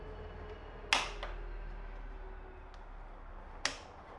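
Mount-it MI-7211 aluminium laptop stand's adjustable arm joints clicking into place as they are repositioned: a sharp, loud click about a second in and a lighter one near the end.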